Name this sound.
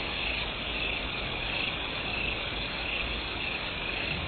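insects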